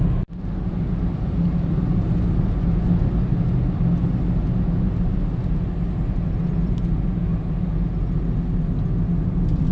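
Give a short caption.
Road noise inside a moving car.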